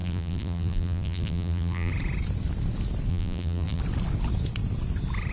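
Campfire crackling and popping over a steady low rumble, with cicadas buzzing in a high, pulsing chorus. A frog croaks twice, about two seconds in and again near the end.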